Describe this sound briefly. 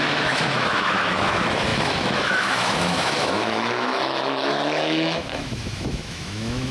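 Rally car engines driven hard past the roadside in separate passes. They rev up and down through gear changes, and one holds a climbing note before dropping in pitch as it goes by. Tyre noise runs under the engines.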